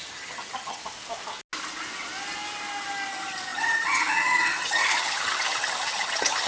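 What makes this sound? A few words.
rooster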